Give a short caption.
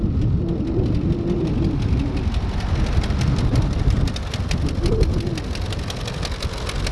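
1941 Ford 9N tractor's four-cylinder flathead engine running as the tractor drives slowly past.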